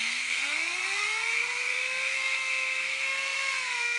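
Compressed air hissing from an air-hose blow gun, driving a fidget spinner to high speed. A loud, steady hiss with the spinner's whine rising in pitch over the first two seconds, then holding steady and dipping slightly near the end.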